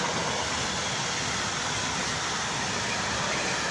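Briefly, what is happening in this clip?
Container freight train passing at speed close by: the noise swells as the locomotive arrives.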